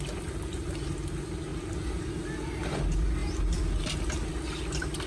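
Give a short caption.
A steady low drone runs throughout.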